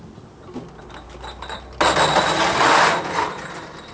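Metal tray loaded with empty glass jars slid into an oven: faint clinks of the jars, then about two seconds in a sudden scraping rattle of metal on metal that lasts about a second and fades.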